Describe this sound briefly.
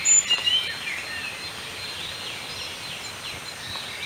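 A chorus of many small birds chirping and twittering at once.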